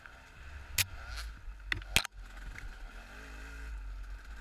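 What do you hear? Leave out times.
KTM dirt bike engines revving up and down as they ride a rough wooded trail, with a few sharp knocks along the way.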